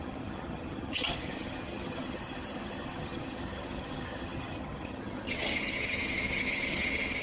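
Aerosol can of shaving foam spraying: a long hiss starting about half a second in, then a second, louder hiss of about two seconds near the end.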